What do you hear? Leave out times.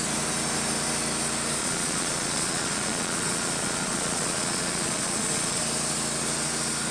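Wood-Mizer LT15 GO portable bandsaw mill running steadily, its engine under load as the band blade saws a pine log.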